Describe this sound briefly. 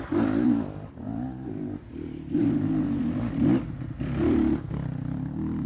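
Enduro dirt bike engine revving hard, the throttle opening and closing repeatedly as the bike climbs a muddy trail.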